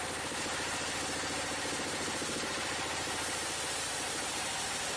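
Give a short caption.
Band sawmill running steadily, its drive and machinery giving a constant hum and whir.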